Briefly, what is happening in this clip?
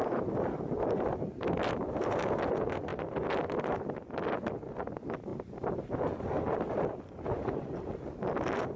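Wind buffeting the microphone in gusts: a loud, rough rumble that rises and falls.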